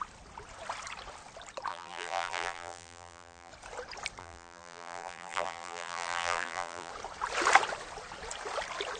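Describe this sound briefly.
Small waves lapping and splashing irregularly against the reedy edge of a lake.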